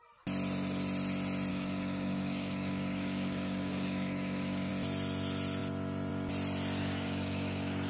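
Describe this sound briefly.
Gravity-feed air spray gun hissing as it sprays silver paint onto a helmet shell.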